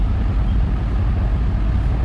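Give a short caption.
Steady low rumbling background noise.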